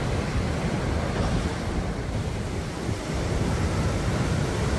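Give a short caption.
Heavy swell breaking and crashing on rocky sea stacks, a continuous surging roar of surf with wind buffeting the microphone.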